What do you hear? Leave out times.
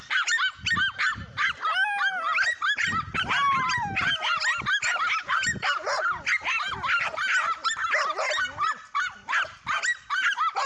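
Several dogs barking and yapping rapidly and without let-up as they bait a tegu lizard.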